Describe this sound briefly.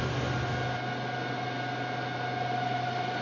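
Steady low mechanical hum with a thin, steady high whine above it, shifting in level a few times.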